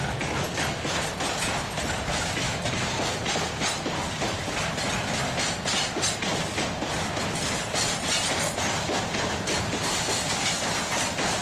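Freight train of container flat wagons rolling past, with a steady rumble and wheels clicking over the rail joints in an uneven run of clacks.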